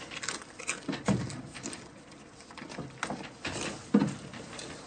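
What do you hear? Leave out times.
Goats jostling and feeding from a hand at a wooden stall door.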